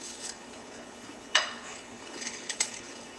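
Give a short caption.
Scattered sharp clicks and clinks of plates and glasses knocking on a stone countertop.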